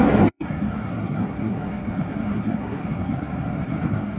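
Stationary electric commuter train idling, a steady hum from its roof and underfloor equipment, which cuts off abruptly about half a second in. A quieter steady background follows, carrying a faint steady whine.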